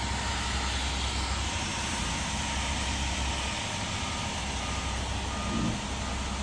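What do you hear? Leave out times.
Ready-mix concrete mixer truck's diesel engine running steadily during the pour.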